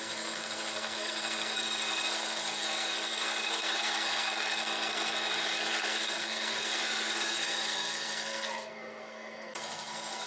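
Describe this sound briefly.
Band saw running and cutting through a clamped stack of thin wooden strips along a curve: a steady motor hum under the rasping noise of the blade in the wood.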